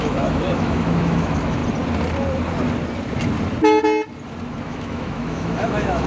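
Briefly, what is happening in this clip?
Vehicle horn honking.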